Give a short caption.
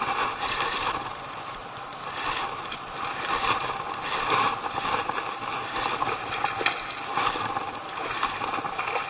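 A hooked fish splashing and swirling at the surface of a weedy pond as it is reeled in to the bank.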